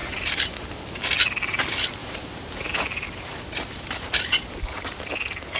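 Night ambience of small animals chirping: many short, high chirps repeat throughout, some as quick trills, faint under the scene.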